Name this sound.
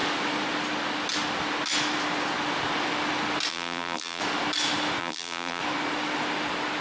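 hammer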